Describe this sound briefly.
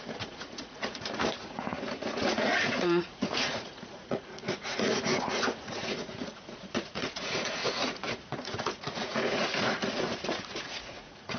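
Packing tape being picked at and torn off a cardboard box by hand, with the cardboard scraping and rustling in irregular bursts.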